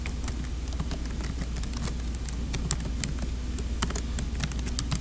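Typing on a computer keyboard: quick, irregular key clicks, several a second, over a steady low hum.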